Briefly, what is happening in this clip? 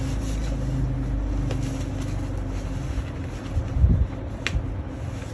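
Fabric rustling as the padded seat liner and straps of a Babyzen YOYO2 stroller are handled and pressed into place.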